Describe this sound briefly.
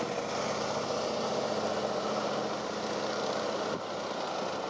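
Road traffic.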